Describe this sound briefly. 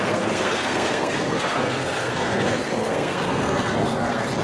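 Two F-5 Tiger II fighters, an F-5E and an F-5F, each with twin J85 turbojets, taking off together and climbing away.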